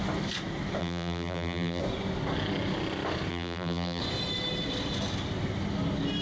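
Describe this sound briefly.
Steady background rumble of motor traffic, with a low engine-like hum and a few faint clicks.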